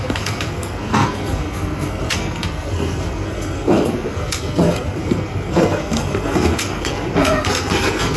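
Irregular sharp plastic clicks and snaps from RCCBs (residual current circuit breakers) being seated in a test fixture, switched on and tripped during residual-current sensitivity testing.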